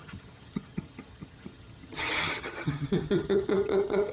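A man laughing: faint breathy chuckles, a sharp breath about two seconds in, then louder rhythmic laughter at about five ha's a second.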